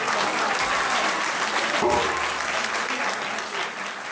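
Audience applauding, with one brief louder sound about two seconds in; the clapping fades near the end.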